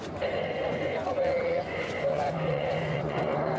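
Indistinct voices of spectators nearby over the distant drone of a formation of Merlin-engined warbirds, an Avro Lancaster with a Hawker Hurricane and Supermarine Spitfire; a steady low engine hum comes in about halfway through.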